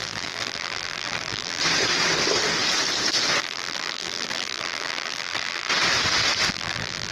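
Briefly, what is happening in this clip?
Heavy rain falling in a squall-line thunderstorm: a steady hiss that swells and eases with the gusts.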